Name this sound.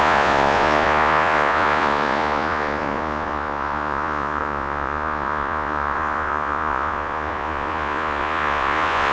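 steam locomotive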